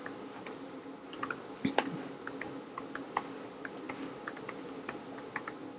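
Typing on a computer keyboard: faint, irregular key clicks as a terminal command is entered, with one firmer keystroke about two seconds in, over a faint steady hum.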